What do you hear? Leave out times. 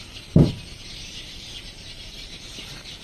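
Scattered metallic clinks and taps of outboard engine parts being handled during reassembly.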